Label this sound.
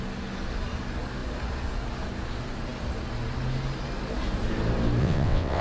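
engine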